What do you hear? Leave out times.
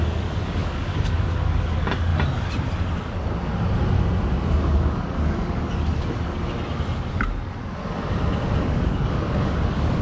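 Steady rumble of road traffic.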